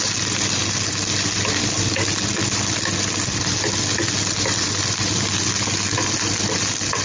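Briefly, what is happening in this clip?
Chopped avarakkai (flat beans) sizzling steadily as they sauté in oil in a pan, stirred with a wooden spatula that taps and scrapes against the pan every so often.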